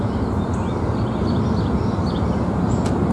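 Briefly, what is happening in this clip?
Outdoor ambience: small birds chirping over a steady background hum.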